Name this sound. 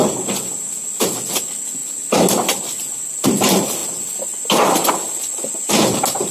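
fruit bunches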